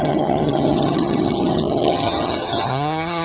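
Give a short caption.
Two-stroke chainsaw cutting a teak log. The engine holds a steady note under load in the cut.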